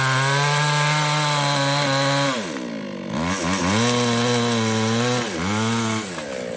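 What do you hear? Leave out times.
Small two-stroke chainsaw, a New West 628, revving and cutting through sengon logs, its engine pitch rising, holding high in the cut and falling again several times.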